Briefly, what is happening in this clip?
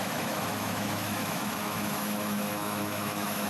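Mitsubishi MU-2's Garrett TPE331 turboprop engine running on the ground for an engine test.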